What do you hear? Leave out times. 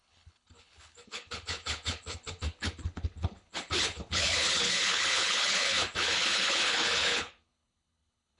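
Cordless Milwaukee drill driving a 2 1/4-inch hole saw into a plywood trailer floor. A few light clicks come first.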